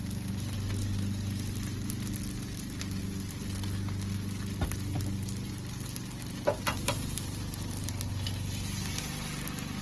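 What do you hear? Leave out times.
Fried rice sizzling on a Pit Boss portable flat-top griddle.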